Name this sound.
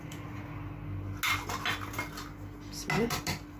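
bowl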